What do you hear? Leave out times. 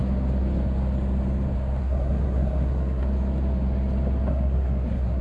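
Sherp all-terrain vehicle's diesel engine running at a steady speed as the vehicle drives across lake ice, a constant low drone.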